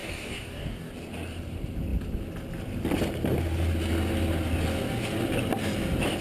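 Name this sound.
snowboard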